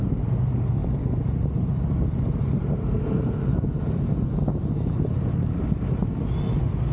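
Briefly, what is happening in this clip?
Touring motorcycle engine running steadily at low cruising speed, heard from on the bike, a continuous low hum that never drops away.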